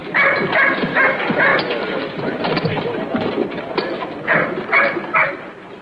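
Horses' hoofbeats on dirt under two quick runs of short shouted calls from the riders, four about half a second in and three more near the end.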